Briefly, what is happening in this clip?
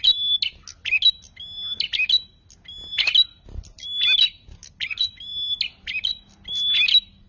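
A caged prenjak kepala merah calling over and over in full, constant voice (gacor).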